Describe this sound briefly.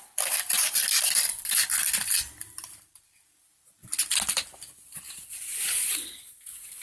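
Handling noise as a fidget spinner is put back into its case: irregular clicks and clacks of the spinner and packaging, with a few sharp knocks and spells of rustling or scraping.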